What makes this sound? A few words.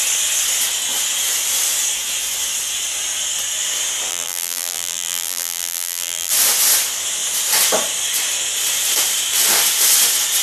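sprayer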